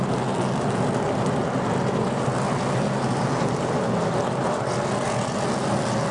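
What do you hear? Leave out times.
A pack of NASCAR race trucks' V8 engines running loud and steady as the field goes by, the pitch shifting as the trucks pass.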